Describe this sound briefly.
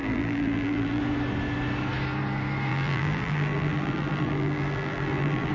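Snowmobile engine running under way on a groomed trail.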